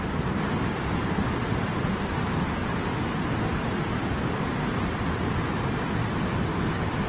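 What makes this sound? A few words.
river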